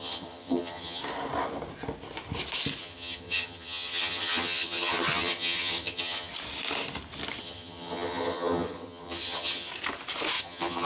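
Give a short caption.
A large sheet of origami paper being folded and creased by hand: irregular crinkling and rustling as the edge is folded over and fingers press and slide along the crease.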